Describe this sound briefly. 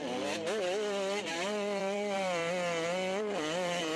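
Motocross dirt bike engine running under hard throttle, its pitch rising and falling rapidly as the throttle is worked.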